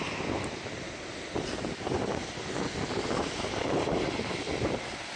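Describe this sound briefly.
Wind buffeting the microphone over outdoor street noise.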